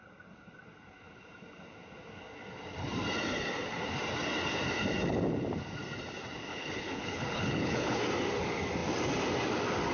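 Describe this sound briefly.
Electric commuter train passing close by on the track.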